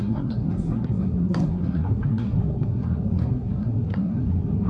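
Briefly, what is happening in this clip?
Close-miked chewing of a crispy fried taquito.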